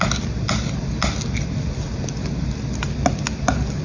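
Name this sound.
ink knife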